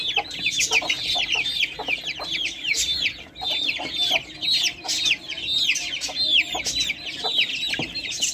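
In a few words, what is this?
chicks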